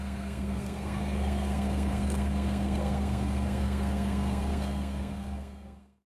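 A steady low machine hum with a few faint clicks, fading out about five and a half seconds in.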